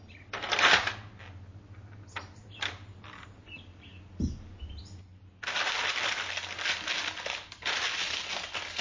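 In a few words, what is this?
parchment paper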